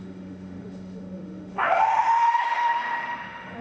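A kendo fencer's kiai: one long, high-pitched shout that starts sharply a little under two seconds in, swoops up at the start, then holds for about a second and a half before fading.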